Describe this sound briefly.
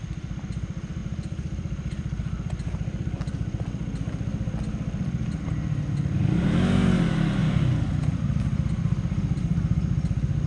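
A motorcycle engine idling with a steady low rumble.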